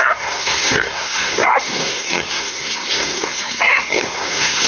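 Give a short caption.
Black and white feral boar squealing repeatedly as pig dogs bail and hold it, with dogs barking and the rustle and crash of grass and scrub close by.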